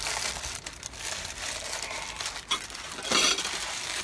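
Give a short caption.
Hands lifting baked cheese scones out of a Petromax FT3 cast-iron Dutch oven onto a plate.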